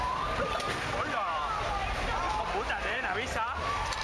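Bumper-car riders shouting with voices that glide up and down: one long held shout near the start, then many short ones. Under them runs a steady low rumble.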